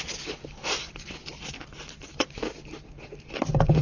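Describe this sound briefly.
Close-miked eating of crispy fried chicken: biting, tearing and crunching of the crust and chewing, in a dense run of crackles.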